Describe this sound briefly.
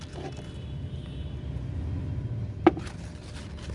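Low background rumble that swells and fades.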